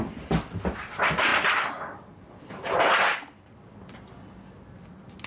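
Clear adhesive tape pulled off a roll in two noisy pulls, about one and a half and three seconds in, after a few light clicks, with a couple of sharp clicks near the end as the tape is handled and pressed down.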